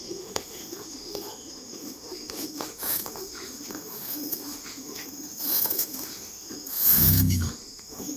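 Cattle lowing: a short low moo about six and a half seconds in, and another starting near the end, over a faint steady insect drone.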